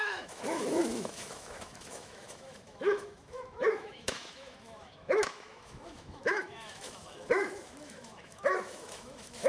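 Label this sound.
dog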